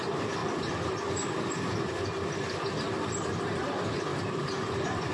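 Fabric checking machine running steadily, cloth feeding over its rollers past a wheeled metre counter, giving a continuous mechanical rattle with no change in pace.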